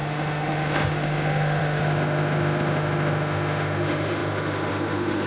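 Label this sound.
espresso machine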